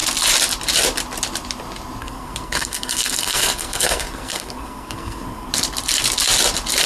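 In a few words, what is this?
card pack wrapper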